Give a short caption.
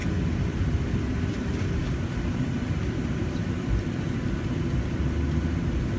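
Jet airliner cabin noise while taxiing.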